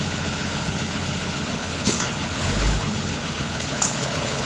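Steady idling engine hum, with a few short scrapes and rustles as a taped cardboard box is cut and its flaps pulled open, and a low thump about three seconds in.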